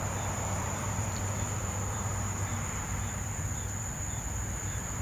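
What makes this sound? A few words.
freight train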